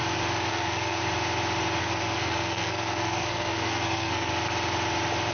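Steady machine hum with several steady tones, unchanging throughout, and a faint tick about four and a half seconds in.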